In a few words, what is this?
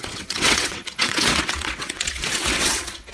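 plastic bag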